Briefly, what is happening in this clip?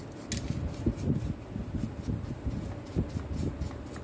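Wire brush scrubbing the plastic housing halves of a Makita DDF446 cordless drill: an irregular, continuous scratchy rubbing, with a steady faint hum underneath.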